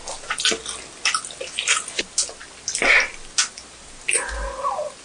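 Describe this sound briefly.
Wet squishing and smacking of seasoned napa cabbage kimchi being pulled apart with gloved hands and bitten into, with close-up chewing.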